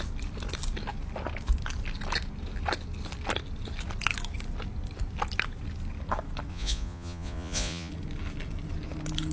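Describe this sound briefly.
Close-miked eating of pizza crust: crisp crunching bites and chewing, with sharp irregular crunches.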